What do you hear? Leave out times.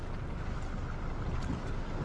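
Steady low rumble of a fishing boat's engine running at sea, mixed with wind and water noise.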